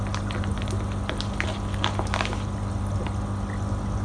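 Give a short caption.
Tank filter's return water trickling steadily into the fish tank over a low, steady pump hum.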